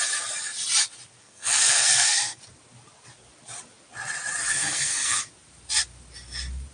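Sharpie marker drawing strokes on a canvas: three faint strokes of about a second each, with a couple of small clicks near the end.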